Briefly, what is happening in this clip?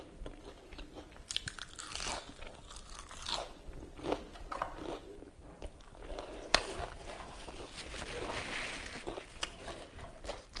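Close-miked crunching and chewing of crispy fried chive fritters (nakuppi bora), with many small crackling bites in a steady, irregular stream.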